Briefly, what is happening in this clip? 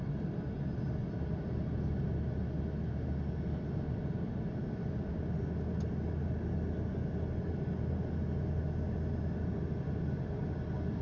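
Steady low rumble of a moving vehicle.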